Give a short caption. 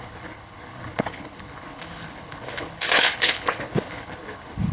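Sharp plastic clicks from an action figure being handled and its hands pulled off.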